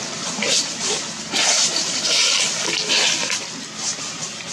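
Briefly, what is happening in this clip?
Dry fallen leaves rustling and crackling in short, irregular bursts, about half a dozen in all, as macaques shift about on the leaf litter.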